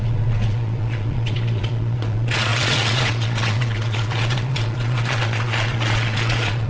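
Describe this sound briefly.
Hands preparing food at a kitchen counter.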